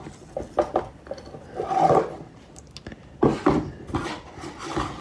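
Hands handling a small cardboard box with foam packing peanuts and a flexible printed card: faint, scattered rustling and light knocks at irregular moments.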